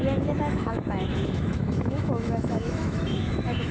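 Wind buffeting in through an open car window, with steady road noise from the moving car and a voice talking over it.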